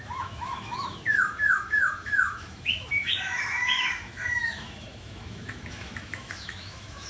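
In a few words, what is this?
parrot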